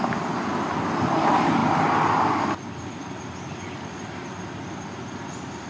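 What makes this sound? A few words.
rushing noise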